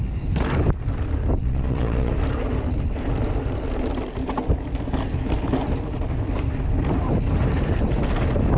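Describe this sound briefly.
Heavy wind buffeting the microphone of a camera on a mountain bike being ridden fast, with tyre noise and frequent sharp knocks and rattles as the bike goes over rough ground.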